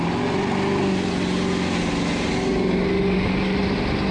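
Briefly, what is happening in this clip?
Ford Power Stroke diesel pickup engines, a 7.3L and a 6.4L, at full throttle in a side-by-side drag race. The engine note sweeps up, holds, and steps down at shifts.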